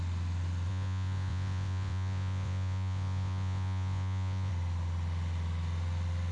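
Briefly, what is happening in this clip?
Rayco RG50 stump grinder's engine running steadily at a constant pitch, a loud low hum with no grinding impacts.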